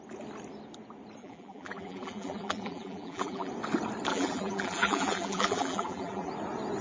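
A carp hooked on a hand line thrashing at the surface close to the bank, splashing and sloshing the water. Quiet at first, the splashing builds from about two seconds in and is loudest around the middle.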